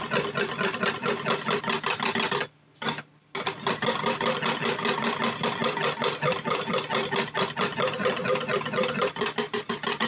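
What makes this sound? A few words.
whisk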